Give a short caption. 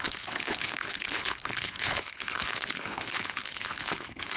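Scissors cutting into a plastic bubble mailer, with the plastic crinkling, crunching and tearing as it is worked open, in long continuous stretches broken by a short pause.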